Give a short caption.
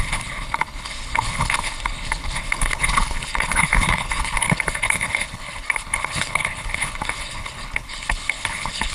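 Mountain bike rattling and clattering down a rough dirt trail, recorded by a GoPro on the handlebars: a constant run of sharp knocks from the bike and tyres over the bumps.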